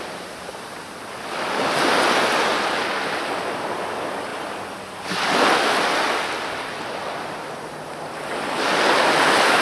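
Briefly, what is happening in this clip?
Black Sea surf.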